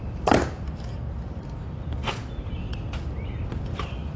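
A single sharp clack from the ceremonial guards' drill about half a second in, the loudest sound. It is followed by a few softer clicks of metal-tapped heels on the stone plaza as a guard marches off.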